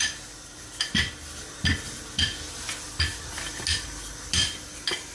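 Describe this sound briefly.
Wooden rolling pin knocking and rolling on a granite countertop as pastry dough is rolled out.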